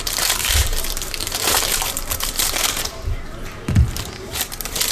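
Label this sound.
card pack wrapper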